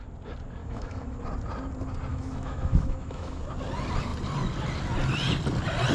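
Footsteps on a dirt track, walking at an even pace, with a rising whirring noise building up over the last couple of seconds.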